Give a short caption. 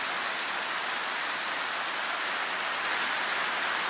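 Tropical thunderstorm rain pouring down in a loud, steady hiss, with no thunder standing out above it.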